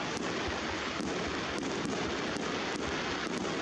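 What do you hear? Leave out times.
Starmine barrage of aerial firework shells bursting in quick succession.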